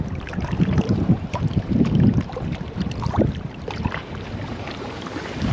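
Seawater lapping and sloshing in a rock crevice at the water's edge, in irregular swells, with wind buffeting the microphone and a few small clicks and knocks.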